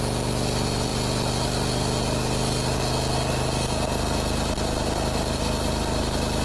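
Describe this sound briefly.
Harley-Davidson Pan America's Revolution Max 1250 V-twin running steadily, its pitch shifting several times as the throttle changes.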